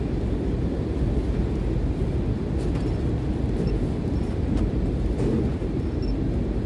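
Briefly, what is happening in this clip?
Steady low rumble of warehouse machinery, with a few faint clicks from packing work.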